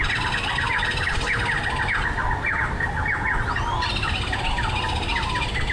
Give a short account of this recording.
Amanecer desde mi hogar en Taganga, gallos, loras y muchas otras aves